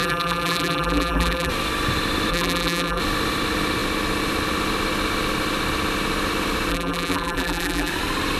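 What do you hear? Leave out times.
Electric drive motor of an RC model Akula submarine, heard from inside the hull.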